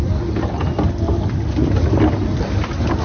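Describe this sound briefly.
Small wooden boat gliding slowly through reeds: stems brushing and scraping along the hull over a low rumble of water and wind.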